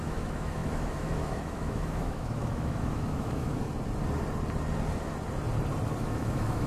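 Motorcycle running steadily along a road, a low engine hum mixed with wind on the microphone.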